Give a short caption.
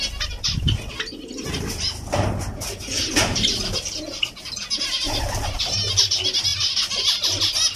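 A flock of zebra finches calling continuously, many short calls overlapping into a busy chatter, with occasional wing flutters.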